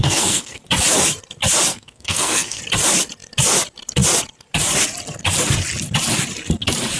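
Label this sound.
broom scrubbing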